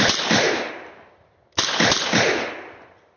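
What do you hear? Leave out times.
Four shots from a Smith & Wesson M1917 .45 ACP revolver.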